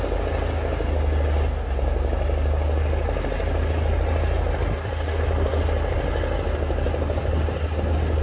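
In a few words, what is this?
bulldozer engine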